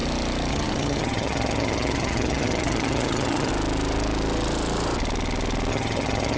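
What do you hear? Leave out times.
Small gasoline engine running a forage chopper while its drive belts are gradually tensioned to bring the chopper rotor up to speed.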